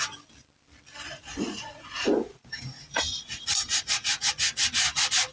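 Long kitchen knife sawing back and forth through a sponge cake to split it into layers: faint rubbing at first, then quick regular rasping strokes, about six a second, in the second half.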